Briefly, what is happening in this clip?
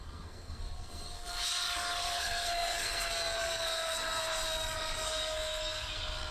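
Electric RC model aircraft's motor and propeller whining as it flies past.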